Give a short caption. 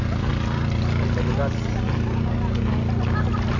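Steady, unbroken drone of a boat engine running close by, with background chatter of people's voices over it.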